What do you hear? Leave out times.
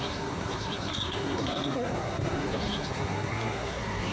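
Small songbirds calling and twittering: scattered short high chirps and thin down-slurred notes.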